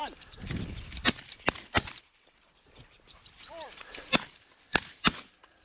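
A covey of upland game birds flushing with quick repeated clucking calls, followed by shotgun shots from more than one hunter: three close together about one and a half seconds in, then four more in the second half.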